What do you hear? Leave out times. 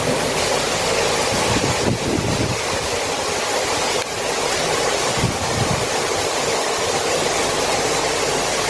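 Heavy rain pouring steadily, a dense even hiss of rain falling on leaves and the street.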